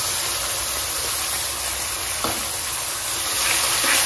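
Blended tomato and spice paste sizzling and spitting as it hits hot butter in a kadhai, stirred with a metal spatula. The sizzle grows louder near the end.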